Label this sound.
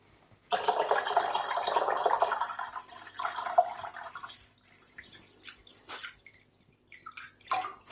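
water pouring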